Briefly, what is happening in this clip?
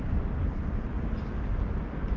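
Steady low rumbling background noise with no single clear source.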